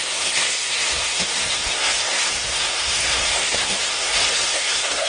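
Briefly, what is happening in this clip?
Food sizzling in hot oil in an iron wok (kadai).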